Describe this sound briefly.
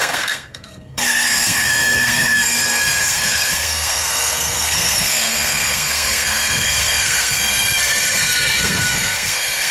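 Handheld electric circular saw cutting a board.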